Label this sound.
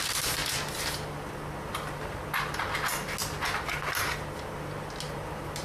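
paper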